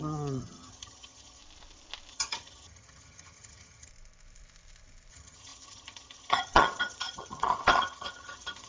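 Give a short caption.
Egg-battered pollock fillets sizzling as they pan-fry in oil, with a few sharp knocks and clinks now and then.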